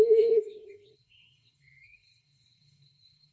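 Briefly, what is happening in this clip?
Emerald dove cooing.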